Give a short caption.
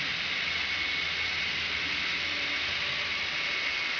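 Model freight train of double-stack container well cars rolling along the layout track, a steady whirring rumble of small wheels on rail with a constant high whine over it.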